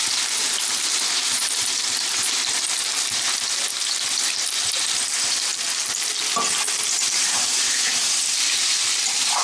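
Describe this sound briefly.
Tiger prawns, jackfruit seeds and long beans sizzling steadily in hot oil in a kadai while being sautéed (kosha).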